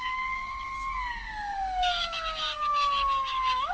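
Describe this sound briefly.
Emergency vehicle siren wailing in a slow cycle.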